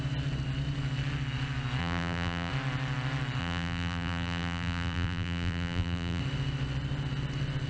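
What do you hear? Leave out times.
Drone motors and propellers heard through the drone's own onboard camera.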